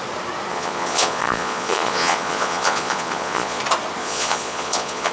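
Door handle and latch of a locked storm door clicking and rattling as it is worked, pushed and pulled: a string of sharp, irregular clicks and knocks, about ten of them, the loudest about a second in.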